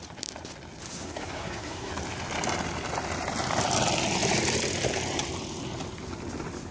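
Mountain bike rolling down a loose dirt-and-gravel track, its tyre noise growing as it approaches, loudest as it passes close about three and a half seconds in, then fading away.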